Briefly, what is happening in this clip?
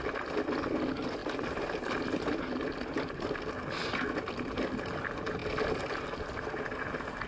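Mountain bike on the move: tyres rolling over rough trail, a steady run of small rattles and knocks from the bike, and wind buffeting the microphone.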